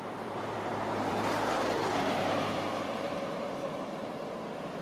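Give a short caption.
A motor vehicle passing by.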